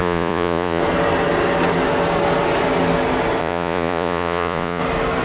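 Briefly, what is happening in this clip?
A steady electrical or mechanical hum with a constant hiss under it, unchanging throughout.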